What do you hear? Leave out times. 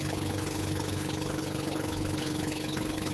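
Small fishing boat's engine running steadily, its pitch holding level throughout.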